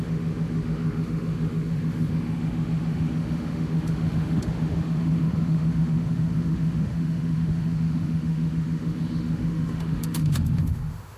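A car engine running steadily with a low hum, which swells briefly and then winds down and stops near the end, with a few clicks as it does.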